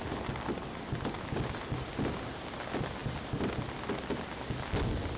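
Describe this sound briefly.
Underwater fireworks bursting at the sea surface in rapid succession: a loud, unbroken run of bangs, thuds and crackling.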